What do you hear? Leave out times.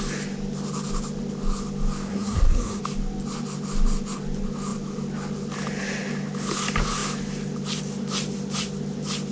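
Graphite pencil scratching across paper in short shading strokes, with a few dull thumps on the table.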